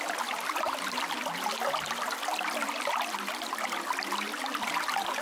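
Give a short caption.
Steady trickling of running water, like a flowing stream, continuous and even.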